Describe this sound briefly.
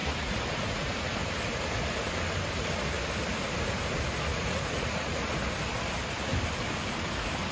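Small waterfall cascading over rocks: a steady rush of falling, splashing water.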